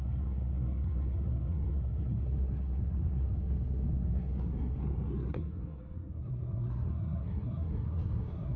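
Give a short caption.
Diesel engine of a Solaris Urbino 15 city bus, a 9.2-litre DAF unit, running under way as heard inside the passenger cabin.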